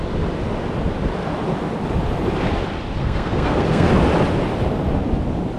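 Ocean surf washing on a beach, with wind buffeting the microphone; a wave rushes in louder around the middle.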